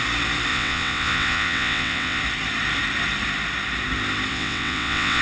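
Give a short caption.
Honda CB 250 RS motorcycle's single-cylinder four-stroke engine running on the move, its note stepping up and down with the throttle.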